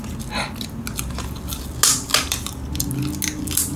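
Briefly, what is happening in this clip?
Thin edible wafer paper being bitten and chewed close to the microphone, with scattered sharp crackles.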